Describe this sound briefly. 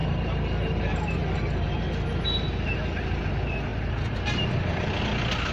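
Road traffic heard from inside a car's cabin: a steady low rumble of engines from the car and the motorbikes and vehicles around it, with faint voices from people outside.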